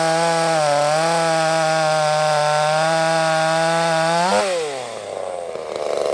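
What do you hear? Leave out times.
Ported Echo CS-355T, a 35cc two-stroke top-handle chainsaw with a 16-inch bar and 3/8 low-profile chain, bucking firewood logs.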